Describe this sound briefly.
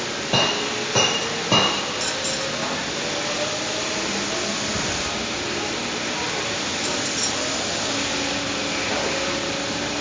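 Knife-grinding machines and their dust extraction running with a steady rushing noise as a blade is worked on a grinding wheel.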